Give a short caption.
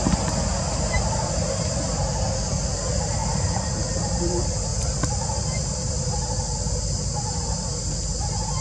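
Steady chorus of forest insects, a high even shrill.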